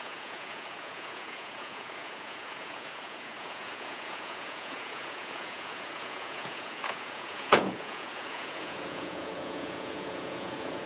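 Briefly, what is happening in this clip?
Steady rain falling.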